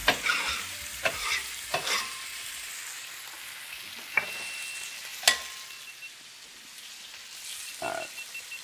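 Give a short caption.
Steaks sizzling as they sear on a hot griddle, with metal tongs clacking as they are turned.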